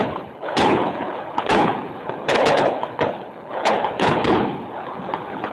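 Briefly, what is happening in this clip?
Fireworks going off in a dense barrage, loud.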